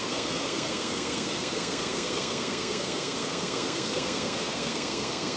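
Fast-flowing creek cascading over rocks at a small waterfall: a steady, even rush of water.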